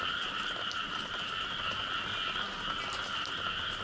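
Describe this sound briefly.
Dense chorus of frogs calling steadily after rain, a continuous massed trilling.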